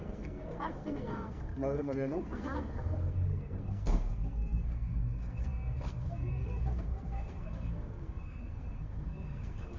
Calle Independencia, Centro, León, Gto., Mexico - En el vestíbulo del Microteatro León y saliendo a la calle.
In the lobby of the Microteatro Leon and going out to the street.
I made this recording on October 24th, 2019, at 8:58 p.m.
I used a Tascam DR-05X with its built-in microphones and a Tascam WS-11 windshield.
Original Recording:
Type: Stereo
En el vestíbulo del Microteatro León y saliendo a la calle.
Esta grabación la hice el 24 de octubre 2019 a las 20:58 horas.